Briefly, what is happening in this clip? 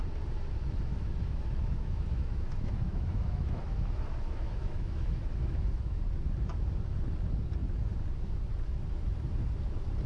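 Loud, steady rumble of wind buffeting the microphone, with a faint steady hum underneath.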